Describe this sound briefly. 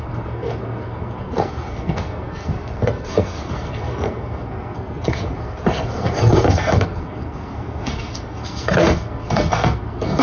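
Foam-board box being handled and set down on a cutting mat: scattered light knocks and scrapes.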